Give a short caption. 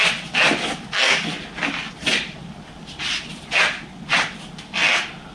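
Flywheel bolts being run in with a hand tool.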